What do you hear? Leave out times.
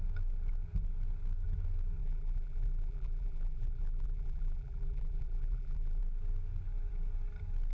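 Land Rover Discovery 2 driving over a rough dirt track, heard from a camera on the outside of the body beside the front wheel: a steady low rumble of engine and tyres.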